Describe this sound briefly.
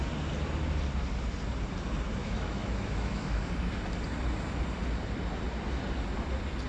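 Steady city street traffic noise, with a deep engine rumble from buses and cars on the road alongside.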